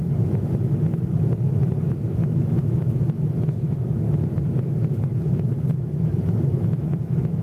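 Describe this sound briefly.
Steady, low cabin noise inside a Boeing 777-300ER in its climb: airflow over the fuselage and the two GE90-115B turbofans, an unbroken rumble with a faint steady hum.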